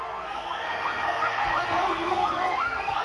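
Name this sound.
ambulance siren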